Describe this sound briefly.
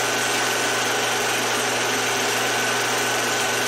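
Film projector running: a loud, unchanging mechanical whir with a constant high tone over a low hum.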